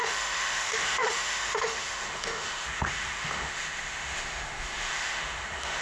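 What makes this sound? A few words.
stirring pan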